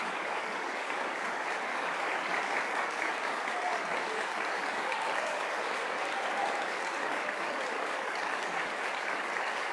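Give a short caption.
Audience applauding steadily.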